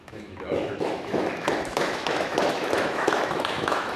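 Audience applause at the end of a lecture: a spread of clapping that builds about a second in, with one person's claps close to the microphone standing out at about three a second.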